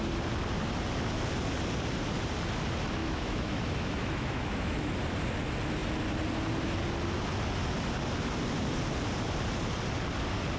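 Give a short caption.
Car driven hard on a race track, heard from a hood-mounted camera: steady wind rush on the microphone covers most of the sound, with the engine faintly underneath, its pitch climbing and dropping several times as it accelerates and shifts.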